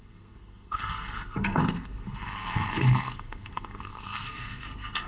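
A rusty steel hand saw being picked up and handled in a gloved hand: scraping and rustling with small clicks, and one sharp click about one and a half seconds in.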